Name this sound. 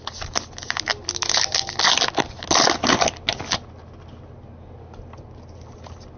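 card pack wrapper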